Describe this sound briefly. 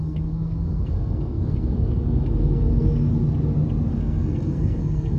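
Car driving, heard from inside the cabin: a steady rumble of engine and road noise, with the engine note rising and falling as the speed changes.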